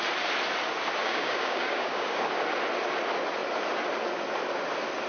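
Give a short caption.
A vehicle passes.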